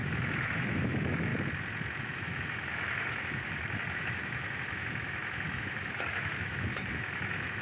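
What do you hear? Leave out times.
Tractor diesel engine running steadily while it powers a rear-mounted backhoe digging into brush.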